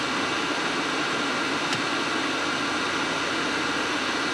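Heat gun and electric heater blowing steadily, an even rush of fan and air noise, with a faint click about two seconds in.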